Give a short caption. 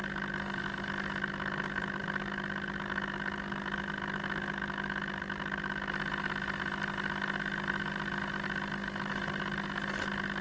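Steady electrical hum with several fixed pitches, picked up by the FPV plane's onboard camera.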